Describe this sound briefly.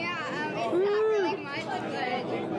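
Several people chattering at once in a large, echoing room.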